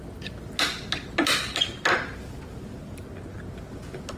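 Metal spoon clinking and scraping against a ceramic plate and bowl while scooping food: a quick run of about half a dozen sharp clinks, between about one and two seconds in.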